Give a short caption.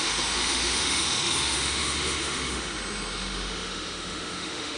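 Roborock Q7 Max robot vacuum running on the floor.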